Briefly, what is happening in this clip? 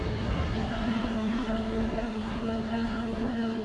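Bike tyres rolling over a dirt trail, with wind buffeting the helmet-camera microphone.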